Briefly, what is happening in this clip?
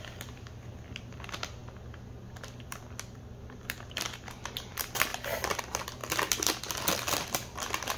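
Mystery-pack wrapper crinkling and rustling as it is torn open and handled.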